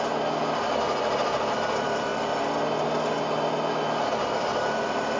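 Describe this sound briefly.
Tractor engine running steadily under load, driving a rear-mounted Kobashi rotary tiller that churns through grassy soil.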